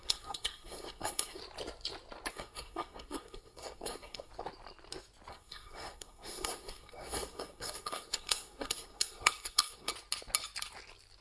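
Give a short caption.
A person chewing and crunching food close to a clip-on microphone, with chopsticks clicking against a bowl.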